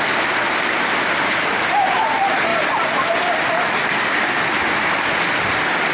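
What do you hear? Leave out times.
Heavy rain pouring steadily.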